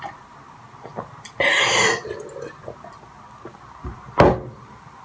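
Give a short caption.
Heavy, hissy breaths and snorts from a person whose mouth is burning from spicy hot Cheetos, coming in separate bursts with pauses between.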